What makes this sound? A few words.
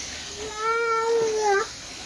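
cat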